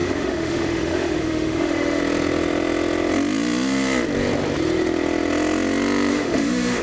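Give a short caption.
Dirt bike engine running hard at road speed, its pitch climbing and dropping several times as the rider works the throttle and shifts gears.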